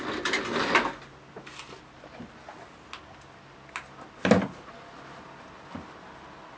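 A dried wild boar hide handled on a wooden workbench: it rustles and flaps about half a second in, then a few light clicks follow, and one sharp knock comes about four and a half seconds in.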